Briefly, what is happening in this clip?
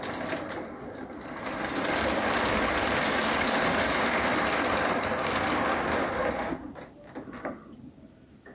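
Fleischmann model trains running on track: a steady mechanical whirr of small electric motors and wheels on the rails.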